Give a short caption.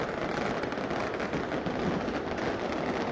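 Fireworks barrage.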